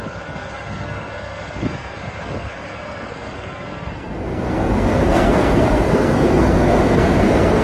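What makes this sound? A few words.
subway train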